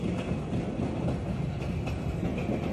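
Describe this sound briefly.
Japanese level crossing warning bell ringing in a steady, even repeat, while two trains approach side by side: a KiHa 200 diesel railcar and an 817 series electric train.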